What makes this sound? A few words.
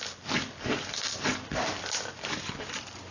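slime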